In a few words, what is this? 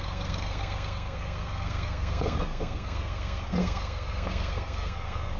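tractor engine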